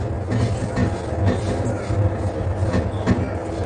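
Steady low background rumble with a few faint light taps as whole spices are dropped from a wooden spice tray into a steel blender jar.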